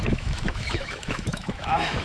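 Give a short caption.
Wind buffeting the microphone and water splashing around a sea fishing kayak, with faint indistinct voices.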